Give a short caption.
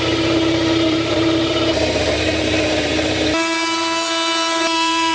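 A power tool running with a steady high-pitched whine, starting abruptly.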